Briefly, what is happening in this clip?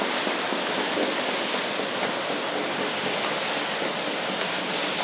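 Steady, even rush of sea water churning along the hull of a ship under way.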